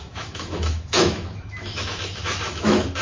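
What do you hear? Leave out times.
A bunch of keys jingling and clicking as they are handled and tried in the lock of a steel rolling tool cabinet, with a couple of louder metal knocks.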